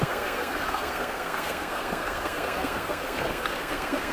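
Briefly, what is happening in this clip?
Shallow rocky stream running over stones, a soft, even water sound, with a few faint low knocks.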